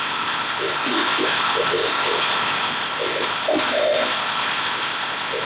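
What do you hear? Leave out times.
Small handling clicks and rustles as hair is sectioned and tied into a little ponytail with an elastic, with a few faint murmured voice sounds, over a steady hiss and a thin high tone.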